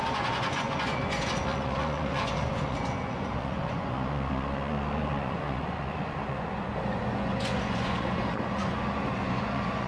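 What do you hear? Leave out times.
Caterpillar tracked excavator's diesel engine running steadily while it works demolition debris.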